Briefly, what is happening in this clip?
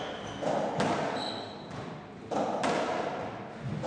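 A racketball rally.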